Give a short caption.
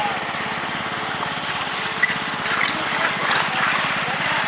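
An engine runs steadily, with people's voices calling out over it.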